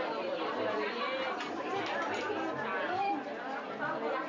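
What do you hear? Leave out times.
Crowd chatter: many voices talking over one another at a steady level in a large room.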